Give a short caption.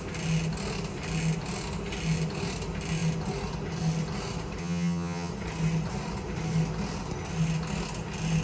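Stanko 7A420 vertical slotting machine running with its table cross travel under power feed.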